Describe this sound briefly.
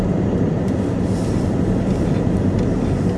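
Car engine and road noise heard from inside the cabin while driving slowly.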